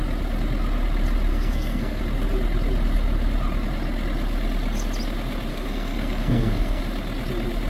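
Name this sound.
vehicle engine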